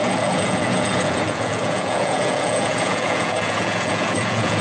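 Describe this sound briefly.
Rail-mounted golf cart travelling along railway track, its engine running steadily with the rumble of its wheels on the rails.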